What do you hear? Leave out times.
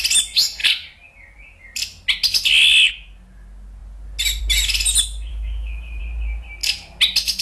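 Orange-headed thrush singing.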